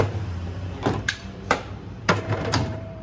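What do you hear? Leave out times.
A string of sharp, uneven knocks and clacks at a banta soda stall.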